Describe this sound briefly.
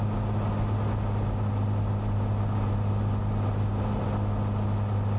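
Cessna 182's piston engine and propeller droning steadily, heard from inside the cabin on short final approach at reduced power.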